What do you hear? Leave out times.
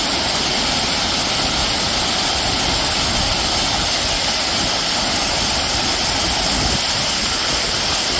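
Water cascading down a wide stepped rock-wall waterfall: a steady, even rush of falling water.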